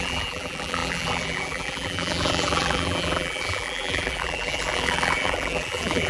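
Electric hand mixer running at a steady speed, its beaters whipping softened cream cheese in a plastic bowl, with a constant motor whine.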